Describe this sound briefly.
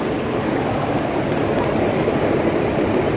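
Steady rushing air noise from an electric fan running nearby, even and unbroken.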